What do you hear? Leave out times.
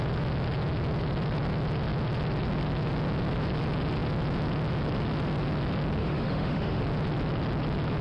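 De Havilland Canada DHC-2 Beaver floatplane's engine and propeller running steadily in flight, heard from inside the cabin as a loud, even drone.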